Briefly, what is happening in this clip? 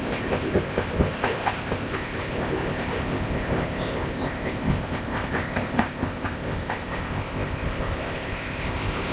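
Freight train cars rolling past: boxcars, covered hoppers and tank cars, giving a steady rumble of steel wheels on rail.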